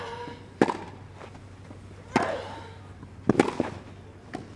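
Tennis rackets striking the ball in a rally, starting from the serve: about seven sharp hits roughly a second apart. A player's short grunt comes with some of the shots.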